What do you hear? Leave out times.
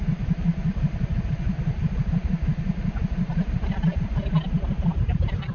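A vehicle engine running steadily, with a low rumble that goes on throughout.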